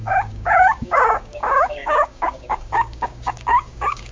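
Young puppy whimpering in a quick string of short high cries, longer calls at first, then shorter ones about three a second.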